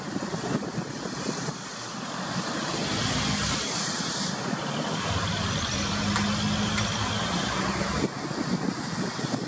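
Twin jet engines of an Airbus A320-family airliner at takeoff thrust: a loud, steady roar as the plane lifts off and climbs away, with a low hum in it.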